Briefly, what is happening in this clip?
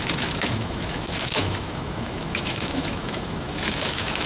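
Dry twig kindling crackling as it catches fire in a small folding metal wood stove.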